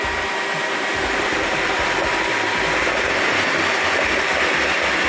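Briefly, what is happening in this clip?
Dreame H12 Pro wet-dry floor vacuum running, its roller head scrubbing and sucking up spilled pudding.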